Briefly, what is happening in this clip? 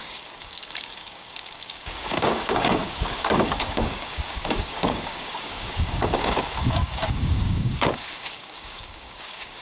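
A faint trickle of water from a jerry can's tap over hands.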